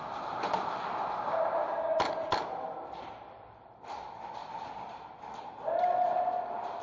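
Two sharp cracks of airsoft fire close together near the middle, with a fainter knock about half a second in, over a steady din of the indoor airsoft arena.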